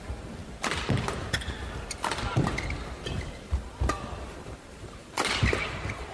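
Badminton rackets hitting a shuttlecock back and forth in a fast doubles rally: a string of sharp, faint hits at uneven intervals, about seven in all.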